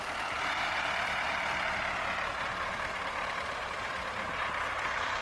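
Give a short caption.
MTZ-80 tractor's four-cylinder diesel engine running during front-loader work.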